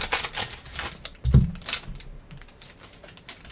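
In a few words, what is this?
card pack wrapper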